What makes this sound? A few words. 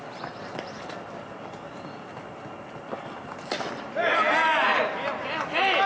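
crowd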